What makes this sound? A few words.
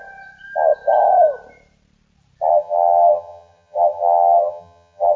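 dove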